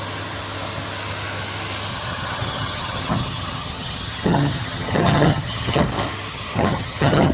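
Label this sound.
vacuum cleaner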